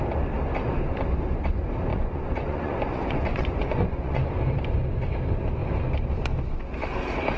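Steady low road and tyre rumble of a car driving on a winter highway, heard from inside the car. Near the end comes one sharp, loud bang, as a sedan skidding sideways across the road hits the car.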